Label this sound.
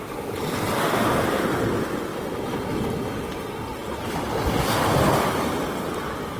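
ocean waves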